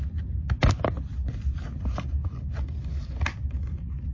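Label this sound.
plastic wrap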